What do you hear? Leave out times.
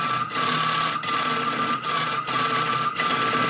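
Wood lathe running with a steady whine while a hand-held gouge shaves a spinning log blank, making a continuous hissing scrape.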